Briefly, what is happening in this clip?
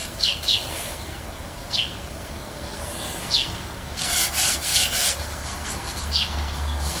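Dry pastel being stroked and rubbed across sketchbook paper: a soft, scratchy rubbing.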